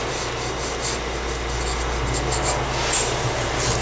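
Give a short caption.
Pencil lead scratching and rubbing across sketchbook paper in quick, repeated shading strokes, over a faint low hum.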